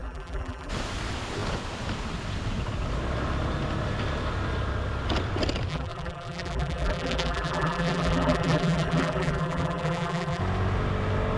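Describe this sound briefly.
Scooter being ridden: wind rushing over the microphone with the small engine running underneath.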